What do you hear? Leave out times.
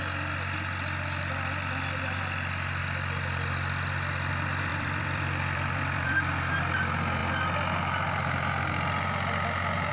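Al-Ghazi (Fiat) tractor's diesel engine running steadily under load as it pulls a five-tine cultivator through the soil, a steady low drone.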